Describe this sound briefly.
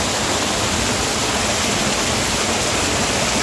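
Rainforest waterfall cascading down steep rocks.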